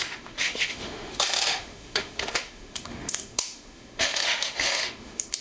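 Loose plastic Lego pieces rattling as hands sort through them, with a scatter of sharp clicks of plastic on plastic.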